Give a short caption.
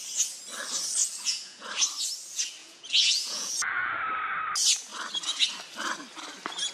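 Young long-tailed macaques screaming during a scuffle: many short, sharp, high-pitched cries one after another.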